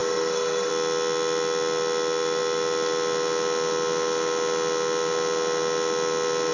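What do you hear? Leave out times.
Air compressor running steadily, a constant hum made of several steady tones, blowing air through a hose into a wood fire forge.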